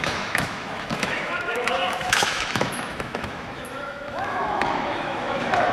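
Ball hockey play on a hardwood gym floor: many sharp clacks and knocks of sticks and the plastic ball, with players' calls and short squeaks in between.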